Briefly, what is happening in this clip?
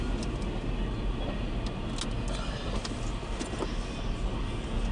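CSX double-stack intermodal freight train passing: a steady rumble of steel wheels on the rails, with scattered sharp clicks and clanks from the cars at irregular moments.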